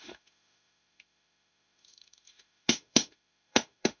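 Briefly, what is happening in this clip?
Metal clicks from an 1851 Navy cap-and-ball revolver's action as it is handled.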